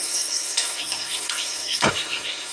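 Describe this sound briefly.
Insects chirping in a steady high trill with fast pulses.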